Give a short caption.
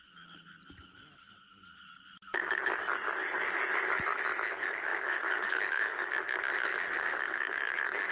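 Dense chorus of many frogs croaking rapidly and continuously.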